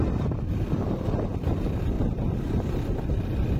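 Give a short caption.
Motorcycle running on the move, its engine mixed with heavy wind noise on the microphone.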